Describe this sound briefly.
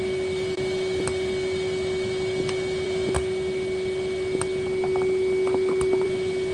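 Numatic Hetty vacuum cleaner motor running with a steady hum.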